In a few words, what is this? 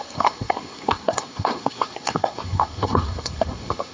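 horse hooves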